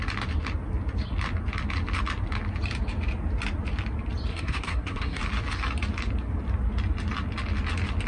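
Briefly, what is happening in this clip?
Two cats crunching dry kibble and pushing it around in an aluminium foil tray: a constant, irregular run of small crunches and clicks, over a steady low rumble.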